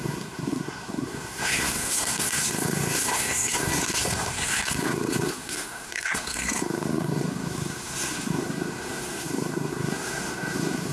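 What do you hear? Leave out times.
House cat purring close up in a steady in-and-out rhythm as it rubs against a person's leg.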